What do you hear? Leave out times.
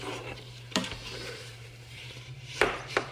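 A utensil stirring and scraping thick maja blanca (coconut-milk and corn-starch pudding with corn kernels) in a metal pot.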